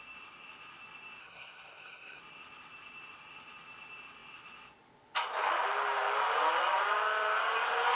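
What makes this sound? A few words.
model locomotive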